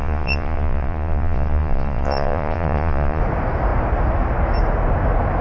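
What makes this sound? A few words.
car engine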